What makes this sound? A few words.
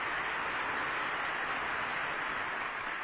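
audience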